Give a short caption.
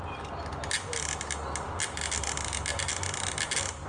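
Hand crank on a plastic toy crane being turned, its ratchet clicking rapidly as it winds the hook's string.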